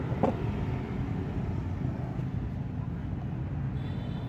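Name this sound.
traffic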